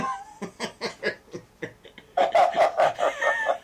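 A man laughing over a video call: soft, breathy chuckles at first, then louder, rapid laughter in the second half.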